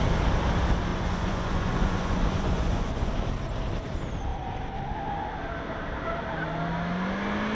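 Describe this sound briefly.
Seat Leon Cupra R engine pulling hard on a race track, under a constant rush of wind and road noise.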